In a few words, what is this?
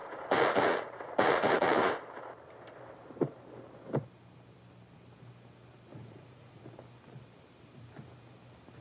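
gunshots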